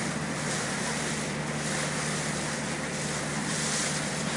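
Speedboat's engine running steadily at cruising speed, with the rush of water from the hull and wake and wind on the microphone.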